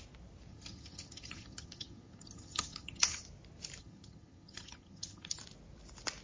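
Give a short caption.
Plastic piping bag crinkling and crackling as it is squeezed and handled, in irregular spells.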